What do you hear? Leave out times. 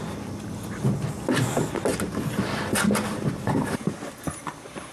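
Boxer puppies and an adult boxer play-fighting at close range.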